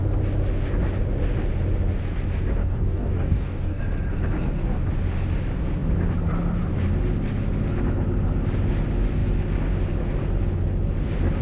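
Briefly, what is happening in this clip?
MAN truck's diesel engine running steadily, heard from inside the cab, with tyre hiss from the wet road underneath.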